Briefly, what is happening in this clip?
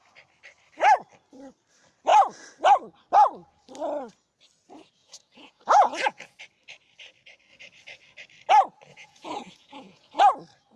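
Small terrier barking in short, sharp, high barks at a stick: about a dozen barks with pauses between them, sometimes two or three in quick succession.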